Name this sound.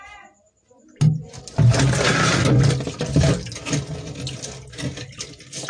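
water splashing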